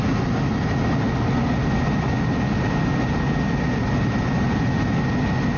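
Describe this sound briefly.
Helicopter in flight heard from inside the cabin: loud, steady rotor and engine noise with a thin high whine held constant over it.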